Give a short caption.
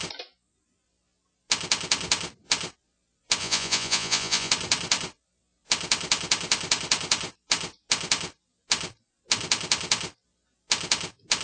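Typing on a computer keyboard.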